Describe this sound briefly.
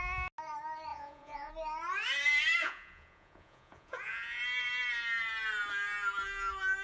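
Cats meowing in long, drawn-out, human-like calls.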